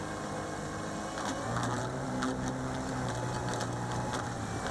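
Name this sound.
boat motor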